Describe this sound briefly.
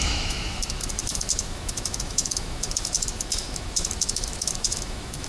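Computer keyboard typing: faint key clicks in quick, irregular runs with short pauses between them.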